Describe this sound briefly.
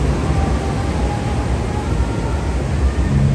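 Steady wash of ocean surf on a beach, with wind rumbling on the microphone.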